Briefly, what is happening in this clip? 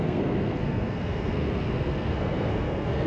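Freefall wind rushing over the camera's microphone, a loud steady buffeting.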